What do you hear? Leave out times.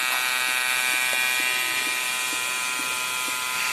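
Small DC hobby motor spinning the propeller of a homemade boat, giving a steady buzzing whine like an electric shaver. It slowly swells and fades.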